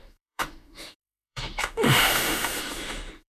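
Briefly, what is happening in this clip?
Computer keyboard typing in short bursts of keystrokes.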